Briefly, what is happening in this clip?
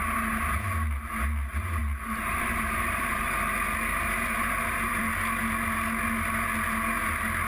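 BMW S1000RR's inline-four engine at low, slowly falling revs as the bike slows.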